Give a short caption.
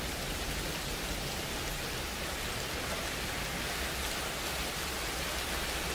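Steady rain noise: an even hiss with faint scattered ticks of drops, unchanging throughout.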